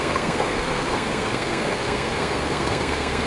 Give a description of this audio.
The sound of water streams, At the bridge, Cicadas cry, Zoom H4n+Rode NT4(soundmap 20120711-17)